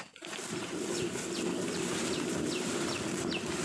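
Wheelbarrow loaded with oil palm fruit bunches rolling over grassy ground with a low, steady rattle, starting about half a second in. Birds chirp in the background with short falling calls, several times.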